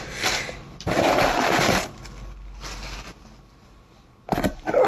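Plastic packaging being handled, rustling and crinkling in short bursts, the loudest about a second in, with a few sharp clicks near the end.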